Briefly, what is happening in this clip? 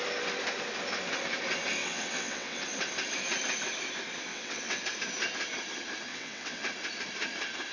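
InterCity train headed by two Siemens HellasSprinter class 120 electric locomotives, with UIC-Z1 coaches, passing by. Its wheels clatter over the rail joints in quick clicks.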